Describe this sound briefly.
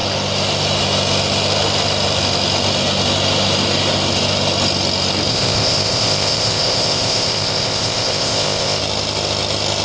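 Two-stroke engine of a STIHL backpack mist blower running steadily while it blows out a spray mist.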